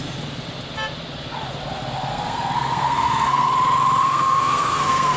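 Jet engines of a departing Boeing 777-300ER (GE90-115B turbofans) climbing out at take-off power: a steady low rumble under a whine that rises slightly and then falls away. The sound cuts off suddenly near the end.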